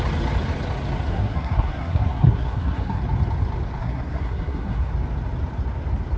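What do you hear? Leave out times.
Diesel coach buses running at a bus terminal, a steady low rumble.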